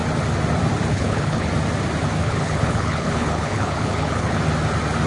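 Heavy rain pouring onto a paved street, a dense, steady hiss of drops splashing on the wet road.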